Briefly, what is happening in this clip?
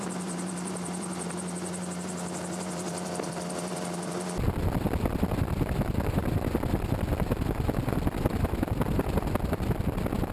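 Gyrocopter in flight heard through a GoPro mounted on its spinning rotor blade: a loud, fast-pulsing wind rush over a steady engine drone.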